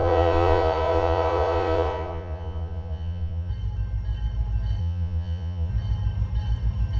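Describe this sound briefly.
CSX diesel freight locomotive sounding its horn in a long blast, a short one and another long one, several notes at once.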